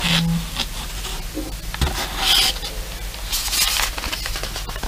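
Cardboard retail box with a clear plastic window being handled and turned over in the hands: soft rubbing and scraping of the packaging in short strokes, with a light knock at the start and another about two seconds in.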